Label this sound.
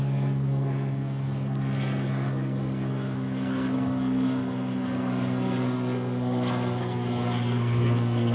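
engine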